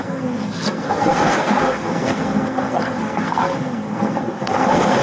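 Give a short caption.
Seawater rushing and sloshing along a sailing yacht's hull, heard from inside the cabin by a porthole. A few sharp knocks come through.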